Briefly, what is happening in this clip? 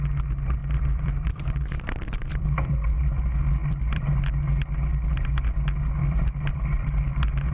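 Wind rumbling on a bike-mounted action camera's microphone, with the clicks and rattles of a mountain bike rolling over a dirt trail.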